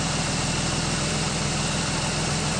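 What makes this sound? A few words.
fuel pump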